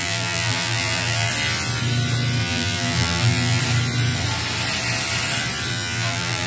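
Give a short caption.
Electric hair clipper buzzing steadily as it shaves a strip of hair down to the scalp.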